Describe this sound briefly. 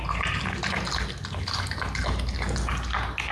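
Himalayan marmot biting and chewing into a slice of watermelon: a rapid, nearly continuous stream of small bites.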